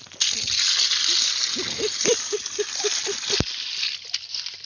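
Water pouring and splashing for about three seconds, then stopping abruptly. A quick run of short squeaks sounds over its last second or so.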